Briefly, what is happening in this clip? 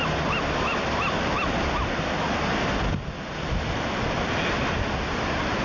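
Surf breaking and washing over the rocks below a sea cliff, a steady rush of water with wind on the microphone.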